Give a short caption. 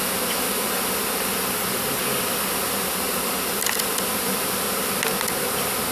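Honeybee swarm buzzing, a steady many-insect drone, as the swarm clusters on a hive box.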